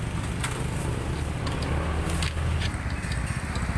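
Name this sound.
vehicle engine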